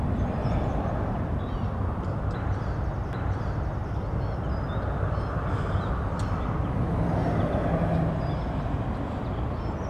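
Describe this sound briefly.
Outdoor roadside ambience.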